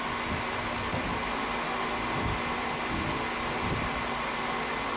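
Milling machine running with its spindle turning steadily: an even motor hum with constant whining tones.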